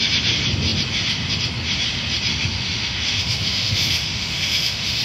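Night chorus of crickets trilling steadily, over a faint, uneven low rumble.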